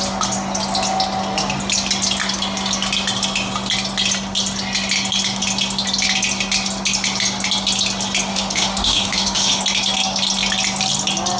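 Turon (banana spring rolls) frying in hot cooking oil in a stainless steel wok: a dense crackling sizzle with many small pops, over a steady low hum.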